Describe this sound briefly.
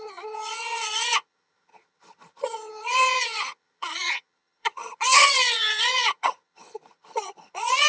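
Newborn baby crying hard.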